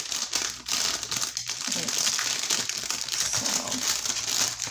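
Clear plastic wrapping crinkling continuously as it is handled and pulled off a cardboard card box.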